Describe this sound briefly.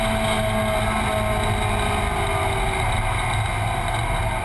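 Ferrari 458 Challenge's 4.5-litre V8, heard from inside the cockpit, driven hard.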